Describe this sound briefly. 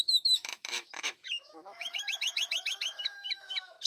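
Female common myna singing a varied, fast string of whistles, slurred notes, clicks and harsh chatter.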